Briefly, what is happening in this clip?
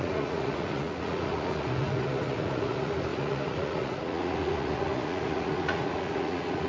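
Steady roar with a low hum from the stovetop while noodles are stir-fried in a wok.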